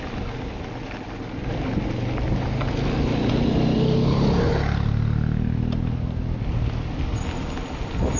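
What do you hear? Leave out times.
A mountain bike ridden fast down a loose dirt road: wind rushing over the camera microphone and tyres rolling on dirt and gravel, with frequent knocks and rattles from the bike going over bumps.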